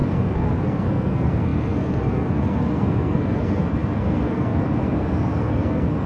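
Steady low rumble of ship engines and machinery, with a faint hum, from a large cruise ship and an escort tug moving slowly through the harbour.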